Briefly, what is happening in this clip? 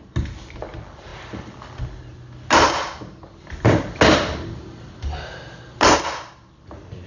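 Pneumatic hardwood flooring nailer struck with a mallet, firing fasteners into the floorboards.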